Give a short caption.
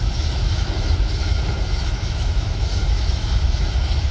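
Freight train of covered hopper wagons rolling past at steady speed: a continuous rumble of steel wheels on the rails.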